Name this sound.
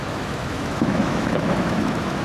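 tram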